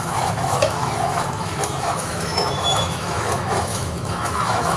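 A whisk stirring a watery tea and agar mixture in a metal saucepan, its wires scraping and ticking against the pan with a repeated swishing rhythm.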